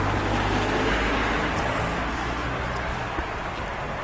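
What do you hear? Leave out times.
A car passing on a wet, slushy road.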